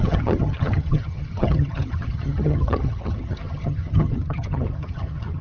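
Wind buffeting the microphone in uneven gusts, with water lapping and slapping against the hull of a small boat lying stopped on the water.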